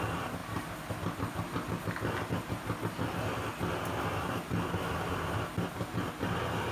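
Garlic cloves being peeled with a small knife and dropped into a plastic bowl: irregular light clicks and knocks, several a second, over a steady low hum.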